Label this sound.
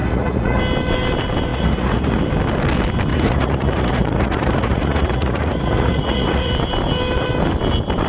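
car horn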